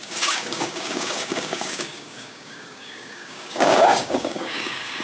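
Hands rummaging through a pink plastic and fabric package, giving a hissing, zipper-like rasp, with a short, louder rasp about three and a half seconds in.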